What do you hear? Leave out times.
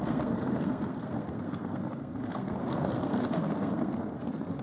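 Wind buffeting a handheld camera's microphone outdoors.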